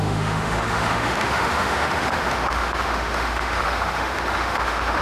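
Car tyres rolling slowly over a gritty, damp road surface, a crackling crunch with scattered clicks over a low engine rumble. An idling engine fades away in about the first second.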